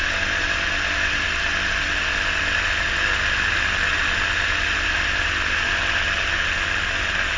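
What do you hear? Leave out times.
Weight-shift microlight trike's engine and propeller running at a steady speed, with no rise or fall in pitch.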